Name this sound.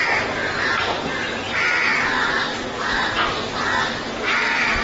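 crow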